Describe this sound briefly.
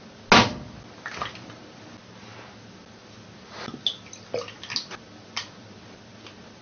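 Kitchen handling sounds around a stainless steel mixing bowl.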